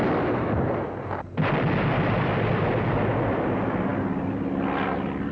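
A heavy, rumbling bomb blast, cut off sharply just before one and a half seconds in, followed by the steady drone of a propeller aircraft's engine.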